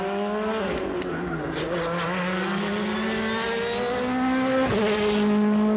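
Hyundai i20 WRC rally car's turbocharged four-cylinder engine at full race pace through a tarmac bend: the revs drop about half a second in, then climb steadily, with a gear change near the end, where it is loudest as the car passes close.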